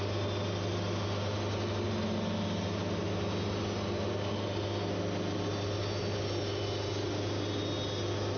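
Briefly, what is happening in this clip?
Wood-Mizer LT70 Super Wide band sawmill running as its blade cuts through a maple log, a loud steady machine hum over the sawing.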